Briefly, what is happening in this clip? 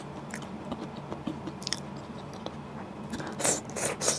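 Close-up mouth sounds of chewing cooked long beans.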